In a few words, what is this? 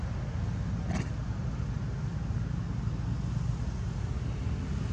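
background noise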